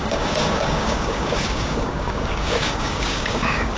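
Sipping a cold drink through a stainless-steel straw from a plastic lidded cup: a quiet steady suck with a scattered series of small metallic clicks and clinks of the straw in the cup.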